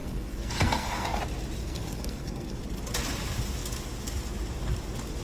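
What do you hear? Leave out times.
A shovel scraping and tipping its load into a metal chute at a foundation pit.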